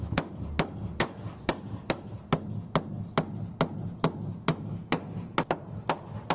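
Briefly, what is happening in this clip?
Steel claw hammer driving a nail into a timber weatherboard.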